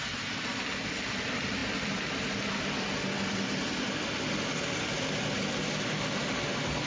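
N scale Atlas ES44 model diesel locomotives running along the layout track, their small electric motors and wheels giving a steady whir and hiss.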